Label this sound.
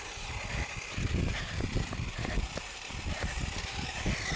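RC car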